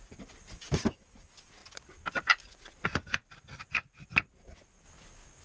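Wooden boards knocking and clacking as they are picked up and shifted on a workbench: a string of short, light knocks, the loudest about half a second in.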